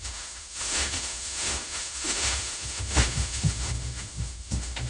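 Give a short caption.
Puppies eating from a metal feeding pan and stepping in straw bedding.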